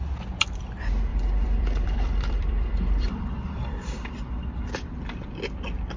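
Close-up eating sounds: biting and chewing soft, saucy food, with scattered light clicks of wooden chopsticks against a plastic tub, over a low steady rumble.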